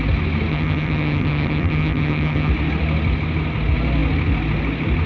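A heavy vehicle's engine idling steadily at low speed, with a constant low hum.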